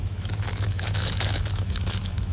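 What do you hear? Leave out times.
Clear plastic blind-bag wrapper crinkling as it is handled.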